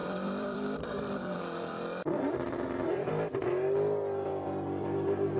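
Supercharged 4.6-litre V8 of a 2003–04 Mustang SVT Cobra running under way. Its pitch rises and falls and jumps abruptly twice, climbing after the first jump and holding steady near the end.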